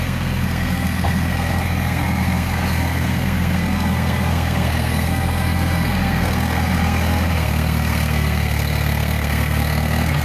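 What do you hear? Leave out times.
Massey Ferguson 6028 compact diesel tractor engine running steadily as the tractor drives toward the listener, growing gradually louder as it nears.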